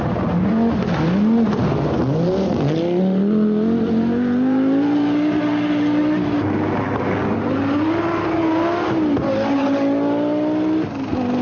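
Audi Quattro rally car's turbocharged five-cylinder engine revving hard at full race pace. The pitch bends quickly up and down a few times, then climbs long and steadily as the car accelerates, dropping back sharply on lifts and gear changes.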